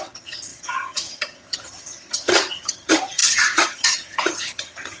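Close-up eating sounds: chewing and mouth noises, with spoons clicking and scraping on plates, in irregular short sounds.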